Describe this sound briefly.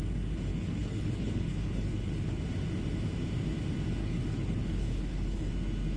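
Steady in-flight cabin noise of a Boeing 737-800 heard at a window seat beside the wing: the low rumble of its CFM56 jet engines and rushing airflow, with a few faint steady whines above it.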